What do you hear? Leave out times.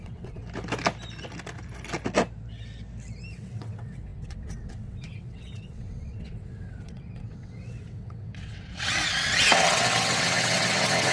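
Makita cordless impact driver driving a fastener in two runs.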